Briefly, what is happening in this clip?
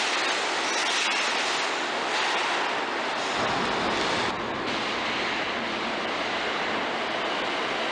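New York City subway train running past an underground platform, a steady rumble and rattle of its steel wheels on the track.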